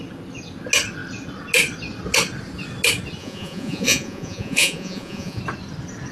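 Sharp clicks of a light switch being flicked, six times at uneven gaps of under a second, as the room lights go off and on to darken the light-dependent resistor and trip the dark sensor. Faint bird chirps sound in the background.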